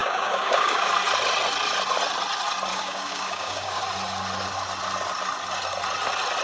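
Great States 204-14 14-inch manual push reel mower cutting grass: the spinning reel blades whir and clatter as they snip the grass against the cutter bar. The sound starts abruptly and runs on steadily as the mower is pushed.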